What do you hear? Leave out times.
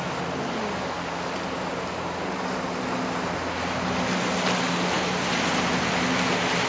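Motorboat engines running over the rush of waves and wind noise.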